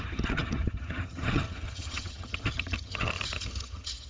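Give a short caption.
Footsteps crunching and scraping through dry leaves and pine straw, with rustling and knocks from a handheld camera being moved about.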